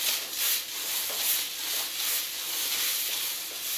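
Stainless steel bowl of dishwater heating on a hot wood stove top, giving a steady sizzling hiss that is calming down.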